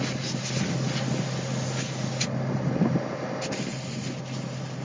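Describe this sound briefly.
Compressed-air blow gun hissing as it blasts dirt and dust off the steel floor of a scraper bowl, easing off briefly a few times.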